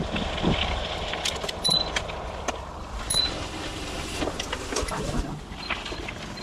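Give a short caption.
Bicycle being ridden, with wind rumble on the microphone and tyre noise. Frequent light clicks and rattles come from the bike as it rolls over uneven ground.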